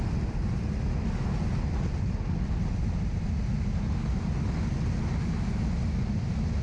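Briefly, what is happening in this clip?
Wind rushing over the microphone and a DN iceboat's steel runners running over the ice at speed, a loud, steady low rush.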